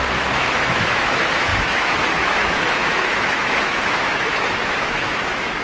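Large audience applauding, dying away near the end.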